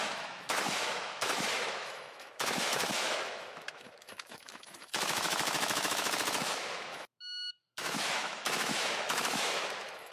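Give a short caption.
Taiwanese T65 rifle upper on a select-fire AR-15 lower firing full-auto in 5.56 mm.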